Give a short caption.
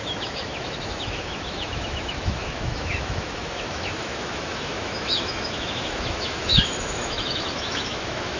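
Outdoor ambience: several small birds chirping and giving fast trills of rapid repeated notes over a steady background hiss.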